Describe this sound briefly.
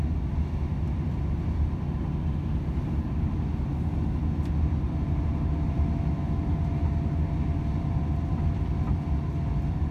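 Volvo FH 500 truck's 13-litre straight-six diesel running steadily at cruising speed, with road and tyre drone.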